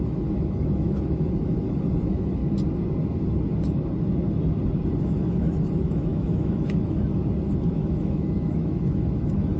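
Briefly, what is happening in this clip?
Steady cabin noise of a Boeing 737-700 taxiing: an even low rumble of the jet engines at taxi power with a faint steady whine. A few faint ticks are heard now and then.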